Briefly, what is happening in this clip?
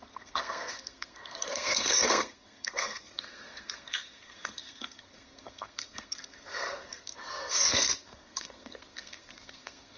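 A person eating thick nut-and-lotus-root-starch paste from a spoon close to the microphone.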